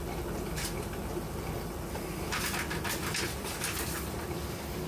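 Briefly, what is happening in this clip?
Kitchen handling sounds while liquid yeast is added to a mead must: scattered clicks, taps and knocks of containers, with some liquid trickling and dripping, over a steady low hum.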